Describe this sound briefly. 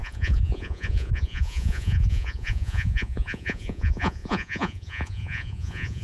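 Domestic ducks quacking and calling at intervals, with quick runs of quacks and short pitched calls.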